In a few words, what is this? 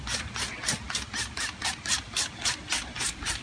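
spray bottle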